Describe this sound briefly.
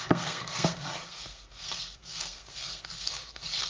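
Back-and-forth rubbing strokes along a wooden axe handle: a brush working dark stain into the wood.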